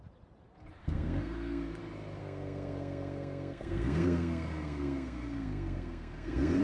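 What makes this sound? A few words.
car engine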